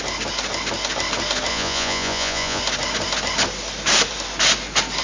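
HP Deskjet F4272 inkjet printer printing a page: the print carriage shuttles back and forth with a rapid ticking as the sheet is fed through. A few louder strokes come around three and a half to four and a half seconds in.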